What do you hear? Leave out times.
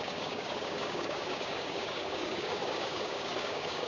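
Steady water gushing from a large pipe outlet and splashing into a concrete tank of water, unbroken throughout.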